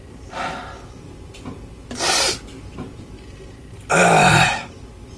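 A man reacting to a strong pinch of menthol nasal snuff: two short breathy sniffs through the nose, then, about four seconds in, a loud rough throaty exhale.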